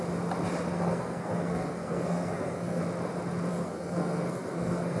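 Steady background hiss with a faint, even low hum: room tone.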